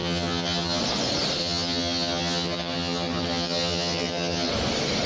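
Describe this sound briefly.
Steady din of a large show hall holding thousands of caged songbirds, canaries and finch hybrids, chirping and singing all at once, over a low, even rumble of the hall.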